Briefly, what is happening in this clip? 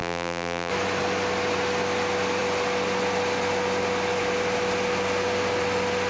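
Bobcat A300 skid steer's diesel engine running steadily under work as the machine drives and handles brush with its hydraulic grapple, with a steady whine over the drone.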